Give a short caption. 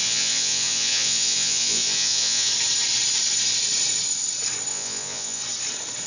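Kitchen sink tap running steadily, water splashing into the sink.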